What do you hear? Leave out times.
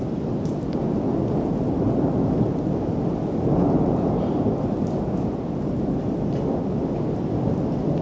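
Thunderstorm.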